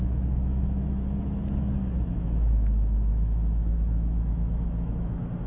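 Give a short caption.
Ford Ranger pickup heard from inside the cabin.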